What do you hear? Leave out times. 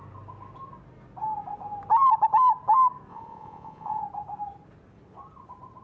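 Crossbred zebra dove (perkutut) cooing.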